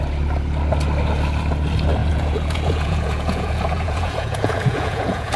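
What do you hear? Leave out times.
Water splashing and sloshing as children wade and swim in a river.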